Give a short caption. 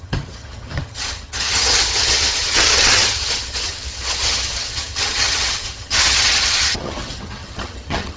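Food-preparation handling sounds.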